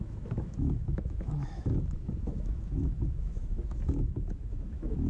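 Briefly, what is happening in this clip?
Wind buffeting the microphone on a small open boat at sea, a steady low rumble with scattered light clicks and knocks.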